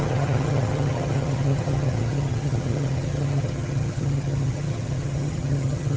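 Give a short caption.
Twin turboprop engines and propellers of an ATR airliner at takeoff power, heard inside the cockpit during the takeoff roll: a loud, steady propeller drone with a constant low hum.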